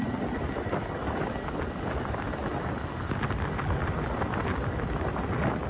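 Strong gale-force wind buffeting the phone's microphone, a steady rumbling rush.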